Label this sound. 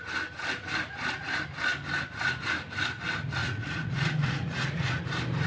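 hand saw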